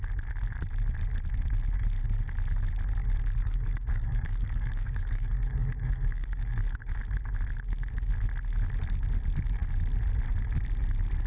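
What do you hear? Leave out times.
Steady wind rumble on the microphone of a camera riding on a moving bicycle, over the noise of tyres rolling on a gravel road.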